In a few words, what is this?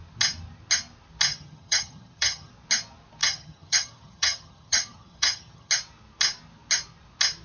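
metronome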